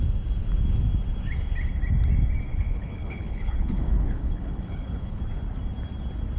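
Outdoor park ambience: a low rumble that swells and fades about once a second, a steady thin high tone, and a bird giving one drawn-out whistle from about one and a half seconds in, with a few short chirps.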